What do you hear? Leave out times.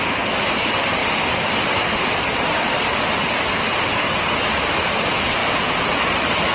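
Heavy rain pouring down, a dense, steady hiss.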